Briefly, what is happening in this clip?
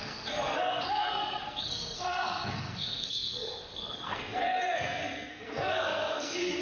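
Basketball game in a hardwood gym: the ball bouncing on the court and players' voices echoing in the hall.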